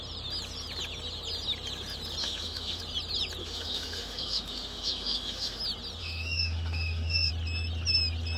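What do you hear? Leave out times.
A crowd of chicks peeping, a dense chorus of many short, high, falling peeps.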